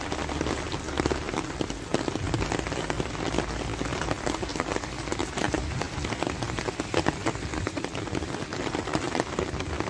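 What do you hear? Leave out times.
Steady rain falling on wet pavement and paving stones, with many sharp drop impacts close by.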